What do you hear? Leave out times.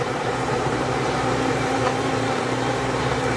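Electric countertop blender blending juice.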